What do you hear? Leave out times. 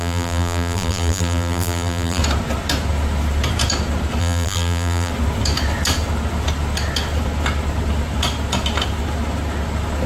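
Irregular metal clicks and clinks of a combination wrench working the centre bolt of an improvised gear puller on a Yamaha outboard gearcase, over a steady low hum.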